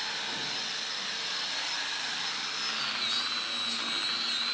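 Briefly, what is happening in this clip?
Electric angle grinder running with a high whine and grinding hiss.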